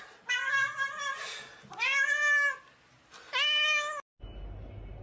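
Domestic cat meowing over and over: short meows, then two long drawn-out ones, the first rising and falling in pitch. After about four seconds the meowing cuts off and a low steady hum remains.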